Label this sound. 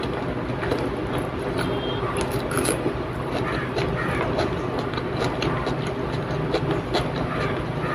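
hand mixing food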